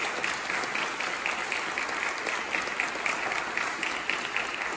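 Congregation applauding: many hands clapping at once.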